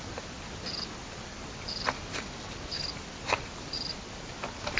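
A pheasant pecking at seed: several sharp, irregular taps. Behind them a short high note repeats very regularly, about once a second.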